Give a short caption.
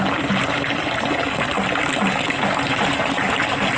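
Water running steadily, a continuous gushing and trickling.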